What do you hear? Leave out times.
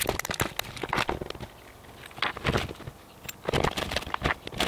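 Hands working electrical wire and grey flexible plastic conduit: irregular rustling, crinkling and light clicks.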